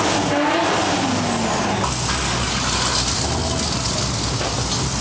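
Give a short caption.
Loud performance car engines revving.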